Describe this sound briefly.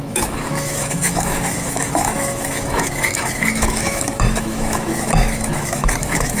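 Wire whisk stirring a dry flour and spice mix in a bowl, with a steady scraping and now and then a sharp click of the wires against the bowl's side.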